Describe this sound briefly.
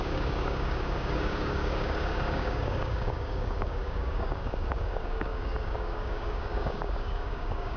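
A vehicle's engine running steadily while on the move, with wind rumbling on the microphone.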